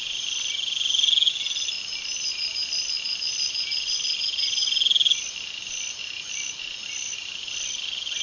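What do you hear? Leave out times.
An owl hooting.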